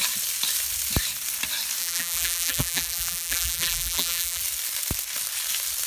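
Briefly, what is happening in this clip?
Diced carrot, ham and rice sizzling in hot oil in a wok, stirred and scraped continuously with a metal spatula, with many short scrapes and clicks over the steady sizzle.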